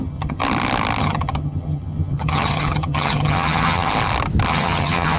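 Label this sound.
boat winch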